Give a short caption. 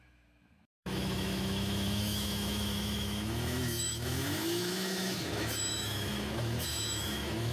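Turbocharged Rotax three-cylinder engine of a 2019 Can-Am Maverick X3 Turbo R, heard from inside the cab, running and revving up several times, with short sharp blow-off valve releases as the throttle closes after each rev.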